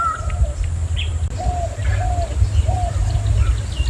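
Bird calling outdoors: a series of short, repeated notes about twice a second, with a few fainter, higher chirps, over a steady low rumble.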